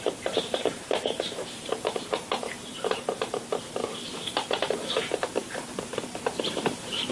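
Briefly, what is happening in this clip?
Fingers tapping on a hard surface: quick, irregular runs of light clicks with short pauses between them, a few sharper than the rest.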